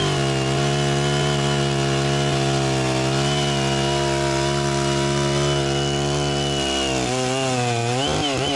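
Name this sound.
chainsaw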